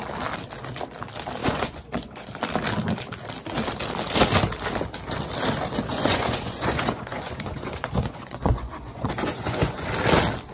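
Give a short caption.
Plastic parcel packaging being handled and opened: irregular crinkling and rustling with some tearing, broken by a couple of short pauses.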